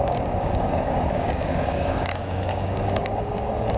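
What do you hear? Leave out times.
A motorcycle on the move: wind rushing over the microphone and road noise, with the engine running underneath.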